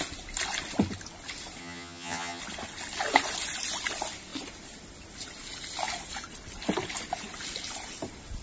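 Small wooden dinghy being poled through shallow creek water: water sloshes and dribbles around the pole and hull, with a few sharp knocks, over a steady high-pitched insect buzz.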